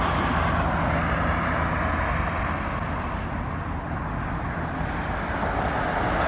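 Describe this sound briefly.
Road traffic passing continuously, cars swelling and fading one after another.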